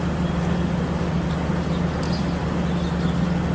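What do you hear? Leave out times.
Steady low hum of a car ferry's engines and machinery running while it lies moored, with a few faint ticks and clicks over it.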